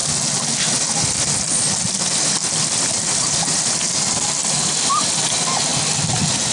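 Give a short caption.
Litter of four-week-old basset hound puppies eating puppy food together from a metal bowl: faint wet chewing and lapping.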